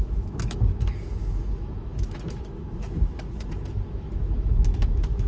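Tyre and road noise inside a Tesla's cabin on a wet road, a steady low rumble with scattered light ticks.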